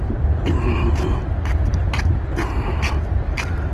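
Footsteps scuffing along a rough paved path, about two steps a second, over a steady low rumble.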